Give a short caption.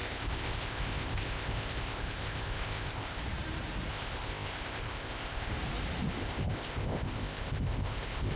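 Steady heavy rain falling.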